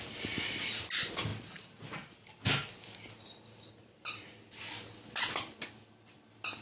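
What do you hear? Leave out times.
Squeaker in a plush duck dog toy giving short, sharp squeaks as a puppy chews and bites on it.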